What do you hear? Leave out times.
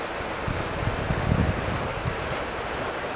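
Steady hiss of open-air noise.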